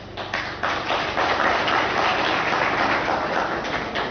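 Audience applauding. The clapping starts about half a second in, swells, and fades away near the end.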